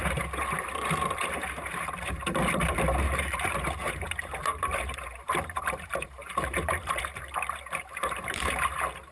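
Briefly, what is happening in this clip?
Optimist dinghy under sail: water rushing and slapping against the hull, with wind buffeting the microphone as an uneven low rumble and scattered knocks from the boat.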